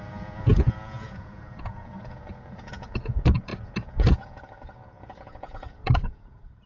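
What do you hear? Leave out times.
52 mm two-stroke engine with an expansion muffler winding down.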